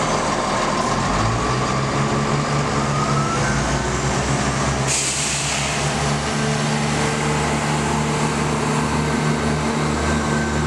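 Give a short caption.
Chiltern diesel multiple unit pulling away from the platform, its underfloor diesel engines running under power.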